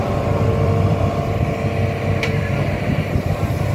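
Hitachi ZX210F excavator's diesel engine working under load as it drags an amphibious excavator's pontoon, with a steady hydraulic whine that fades about three seconds in. There is one sharp click about two and a half seconds in.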